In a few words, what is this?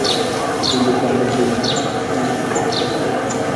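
bird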